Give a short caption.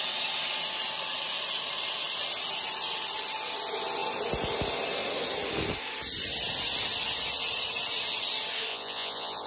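Diesel-fuelled Garrett GTP30 gas-turbine auxiliary power unit starting.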